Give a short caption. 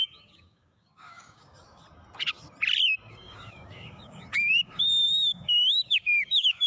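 Oriental magpie-robin singing: phrases of varied whistled notes that rise and fall, given in bouts with short pauses between them.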